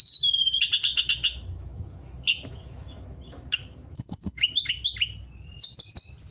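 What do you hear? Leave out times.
Hill blue flycatcher singing in a rich run of rapid, sliding high whistles and trills. The phrases come in bursts.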